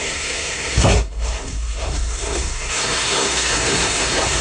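Cordless drill running under load, its bit boring a screw hole through a door, with one loud knock about a second in.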